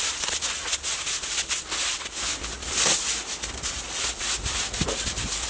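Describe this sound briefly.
Bare hands rubbing, scraping and patting wet cement mortar onto a sloped earth wall, with a few sharp slaps.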